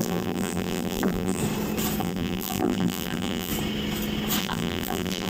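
Hands kneading ragi dough in a stainless steel bowl: a few faint, soft knocks and taps against the bowl, the clearest nearly three seconds in, over a steady low hum.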